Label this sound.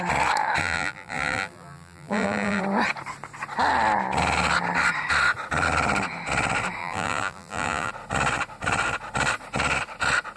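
dog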